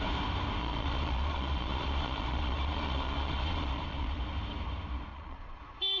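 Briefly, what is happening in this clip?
Motorcycle riding along a city street: a steady low engine rumble with wind and road noise.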